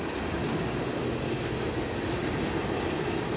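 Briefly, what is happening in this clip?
Norfolk Southern coal train's hopper cars rolling past steadily: a continuous rumble of steel wheels on rail, with scattered clicks of the wheels over the rail joints.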